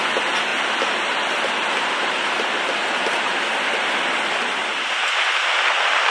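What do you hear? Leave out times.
Steady rushing of breaking surf and wind.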